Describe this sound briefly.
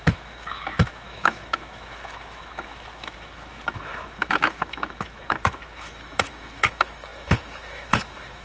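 A meat cleaver chopping into a palm fruit.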